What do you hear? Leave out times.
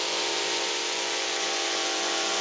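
Mini rod pulling tractor engines at full throttle during two pulls.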